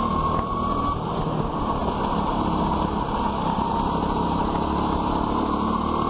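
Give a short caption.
Indoor go-kart running flat out.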